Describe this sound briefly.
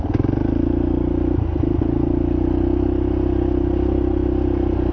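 Quad (ATV) engine running hard under throttle.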